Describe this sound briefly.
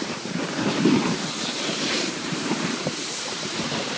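Wind rushing over the microphone and a snowboard scraping across groomed snow while riding downhill, coming in uneven surges.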